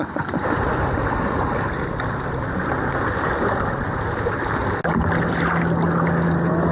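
Water splashing and rushing along the hull of a sea kayak as it is paddled, with a few sharp knocks just under half a second in. A steady low hum comes in about two-thirds of the way through.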